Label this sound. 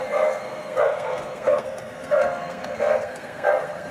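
crossing bell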